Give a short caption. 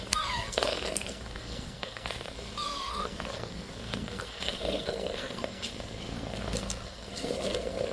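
British Shorthair cats purring steadily in slow, even pulses while the kittens nurse.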